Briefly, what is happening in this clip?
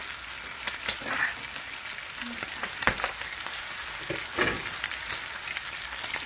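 Bacon strips frying in a skillet: a steady sizzling hiss of hot fat with frequent sharp pops and spatters.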